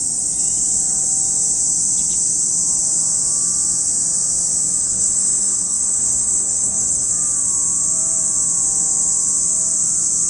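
Cicadas singing in a dense chorus, a steady unbroken high-pitched hiss. Underneath is a faint hum whose pitch shifts about seven seconds in.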